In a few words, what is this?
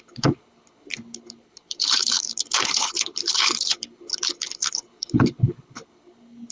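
card packaging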